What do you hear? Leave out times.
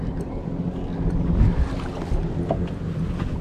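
Wind on the microphone over a steady low hum in a small fishing boat, with scattered knocks and splashes as a hooked largemouth bass is brought in at the boatside.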